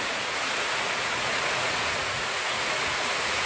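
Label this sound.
background noise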